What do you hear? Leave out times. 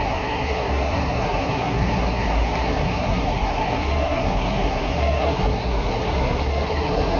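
VW Scirocco's Stage 1-tuned 2.0 TSI turbocharged four-cylinder on a chassis dyno power run.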